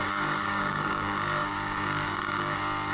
Poznan, Piatkowo district, Mateckiego street - door bell
when the door bell switch is pressed but not released, the door bell makes a wild buzz
Poznań, Poland, 6 October 2012, 16:32